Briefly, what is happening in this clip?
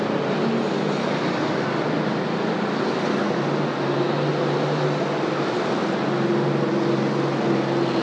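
Busy city road traffic: motor vehicle engines running and passing in a steady din.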